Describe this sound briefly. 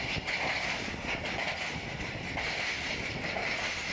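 Passenger train coaches rolling slowly over worn, run-down track: wheels clattering over the rail joints and the coach rattling, with a steady high-pitched whine above the clatter.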